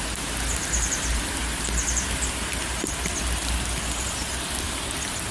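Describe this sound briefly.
Steady rain falling, with scattered louder drops striking close by.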